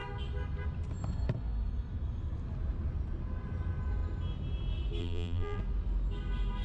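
Road traffic running steadily, with vehicle horns honking several times: near the start, again from about four seconds in, and once more near the end.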